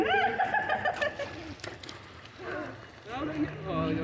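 Children's high-pitched voices calling out without clear words, in two stretches, first right at the start and again about three seconds in, with a few light clicks in between.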